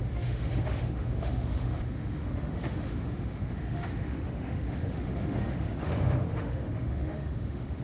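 Train moving slowly on the rails: a steady low rumble with scattered metallic clicks and clanks of wheels over the track.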